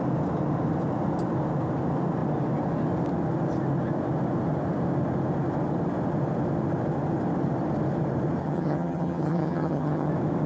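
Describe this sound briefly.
Steady, loud cabin noise inside a jet airliner in flight: the even rush of its turbofan engines and the airflow past the fuselage, unchanging throughout.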